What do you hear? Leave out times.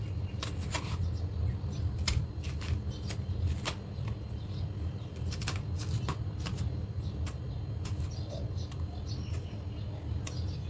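Kitchen knife peeling the green skin off raw Nendran bananas: irregular small clicks and scrapes as the blade cuts and lifts strips of peel.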